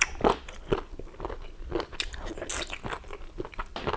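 A person chewing a mouthful of bitter leaf and spinach soup with fufu, close to a lapel microphone: irregular wet mouth clicks and smacks, several a second.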